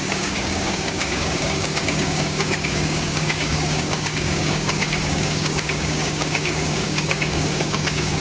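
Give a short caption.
Semi-automatic paper bag making machine running steadily: a constant low hum under a continuous hiss and rapid mechanical clatter from its rollers and feed.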